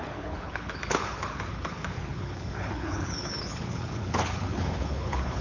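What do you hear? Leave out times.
Steady low outdoor rumble, growing slightly louder.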